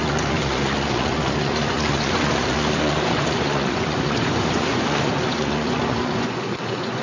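Pickup truck engine idling with a steady low hum, then shutting off about six seconds in. Water trickles and splashes underneath.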